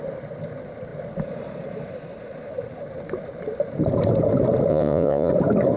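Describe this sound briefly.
A scuba diver's exhaled bubbles from the regulator underwater.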